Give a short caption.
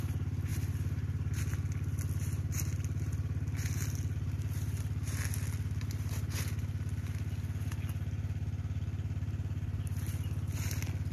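A steady low mechanical drone, like a small engine running, with irregular crackling and rustling over it.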